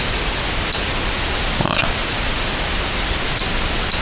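Three faint computer mouse clicks, short and light, spread across the moment, over a low steady background hum.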